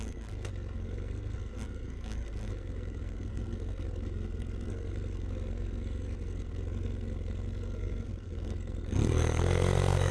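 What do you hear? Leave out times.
BMW F800ST's parallel-twin engine through a Blue Flame twin-port exhaust with both baffles in, running low and steady.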